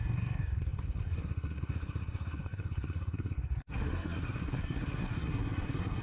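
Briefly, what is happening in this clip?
Honda CB350RS single-cylinder engine running under way, its exhaust beat steady and even.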